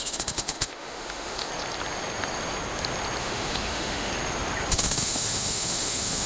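Rattlesnake shaking its tail rattle as a defensive warning: fast dry clicks in the first second, a softer steady buzz through the middle, then a loud continuous buzz from about five seconds in.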